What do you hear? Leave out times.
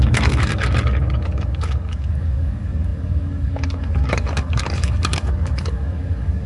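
Small handling sounds of food being served.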